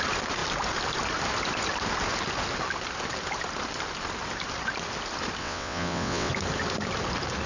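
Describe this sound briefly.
Steady rain falling, an even hiss dotted with many small drop ticks.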